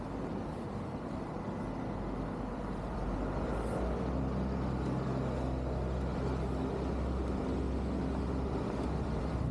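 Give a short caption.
Road traffic on a busy street: a steady noise of vehicle engines and tyres.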